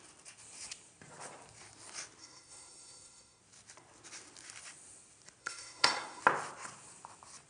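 Hands handling and rubbing a padded fabric pad and belt against each other and the tabletop, with light rustling and scuffing. Two sharper, louder scrapes come about six and six and a half seconds in.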